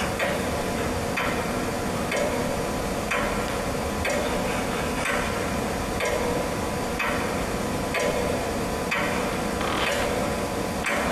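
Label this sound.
ticking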